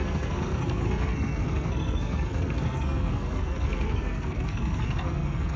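10 kVA diesel generator set running steadily inside its soundproof canopy, heard with the canopy door open.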